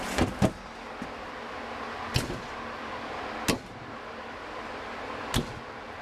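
A metal bedplate knocking and clunking against an engine block as it is pressed down and seated over the main studs: about five sharp clunks, two close together near the start and the rest a second or two apart, over a steady hiss.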